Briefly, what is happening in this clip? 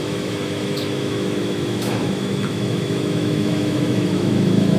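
Steady low motor hum.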